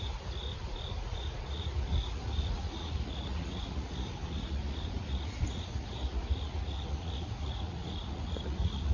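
Insects chirping in an even, steady rhythm of about three high pulses a second, with a few low thumps underneath, the loudest near the end.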